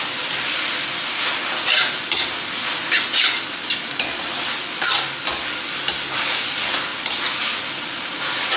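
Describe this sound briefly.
Noodles, tofu and vegetables sizzling in a steel wok while a metal spatula stirs and tosses them, clanking and scraping against the wok at irregular intervals.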